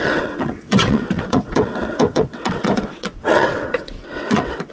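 A string of irregular sharp knocks and clicks, about two a second, with some louder than others.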